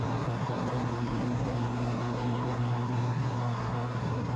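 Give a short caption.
Car cabin noise while cruising on a highway: a steady low engine hum under even tyre and road rush.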